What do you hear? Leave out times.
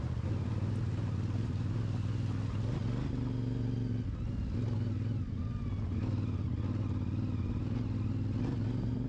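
CFMOTO 450MT motorcycle's parallel-twin engine running steadily under way on a trail ride.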